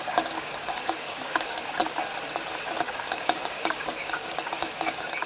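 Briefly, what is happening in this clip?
Rain pattering and dripping close to the microphone: a dense, steady spatter of irregular small drop clicks.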